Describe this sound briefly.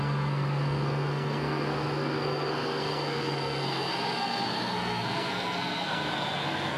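Heavy truck engine running steadily.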